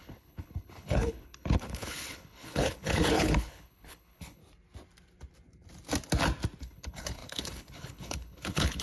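Packing tape on a cardboard box being slit open with a thin metal pick: scraping and tearing along the seam. Later come a few sharp knocks as the cardboard box is handled.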